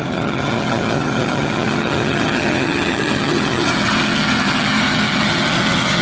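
Lawnmower engine running at a steady speed while it drives a homemade go-kart along, its hum holding an even pitch.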